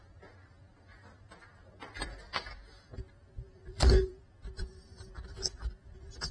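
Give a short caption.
Scattered light clicks and knocks.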